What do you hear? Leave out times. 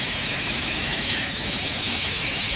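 CGFD12-12-6 rotary carbonated-drink rinsing-filling-capping machine running with a steady hiss and a few faint clicks.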